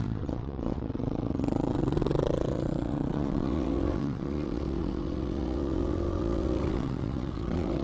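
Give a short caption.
GasGas 350 four-stroke single-cylinder dirt bike engine running under load on a trail, its pitch rising and falling with the throttle.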